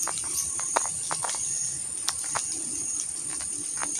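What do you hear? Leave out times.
Outdoor insect chorus.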